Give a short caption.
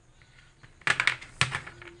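Small scrap parts and a bundle of thin wooden sticks being handled and set down on a plastic tray: four short bursts of light clicking and clattering, with quiet room tone between them.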